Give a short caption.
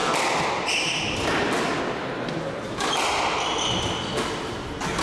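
A squash rally.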